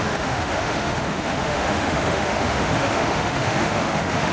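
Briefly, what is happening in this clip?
Steady loud rush of the Niagara River's whitewater, from the falls' crest and the rapids above it, heard close up, with a few brief dips where the shots change.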